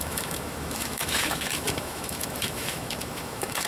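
Ratchet socket wrench cranking down a lag bolt through a metal roof flashing plate, giving scattered clicks, with a loud pair near the end.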